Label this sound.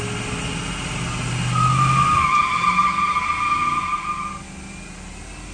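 truck engine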